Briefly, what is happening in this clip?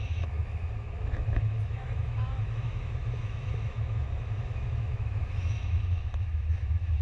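Wind buffeting an action camera's microphone in paraglider flight.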